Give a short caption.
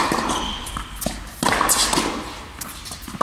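Tennis rally on an indoor hard court.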